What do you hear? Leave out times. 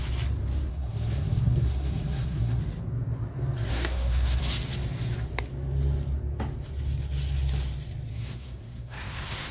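A thin plastic food-handling glove rustles and crinkles, with light scrapes and taps, as mochi in paper cups are set into a cardboard box. A steady low rumble runs underneath.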